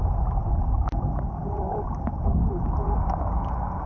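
Muddy rainwater runoff flowing and splashing over stones in a small rocky channel, a steady rushing with a deep low rumble.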